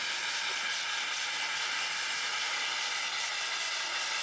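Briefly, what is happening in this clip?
Mount Washington Cog Railway steam locomotive No. 4 'Chocorua' hissing steam steadily as it passes.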